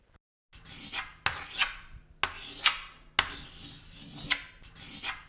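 Scratchy strokes of a drawing tool rubbing across paper, about two a second, sketching the outline of a door.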